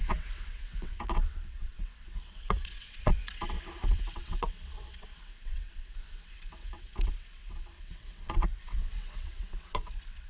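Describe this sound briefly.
Hockey goalie's equipment rubbing and knocking close to the camera while he skates, with repeated sharp knocks over a deep rumble.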